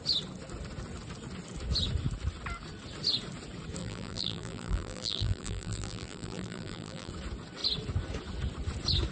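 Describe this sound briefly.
Guinea pigs munching fresh grass close up: irregular low crunching and rustling of chewing and grass blades.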